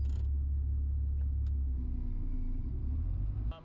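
John Deere 7700 tractor's diesel engine running steadily under load, heard from inside the cab as a loud, deep drone. It stops abruptly near the end, where a man's voice begins.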